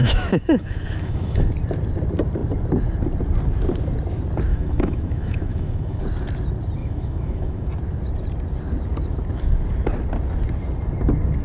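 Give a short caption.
Steady low rumble of wind buffeting a chest-mounted camera microphone out on open water.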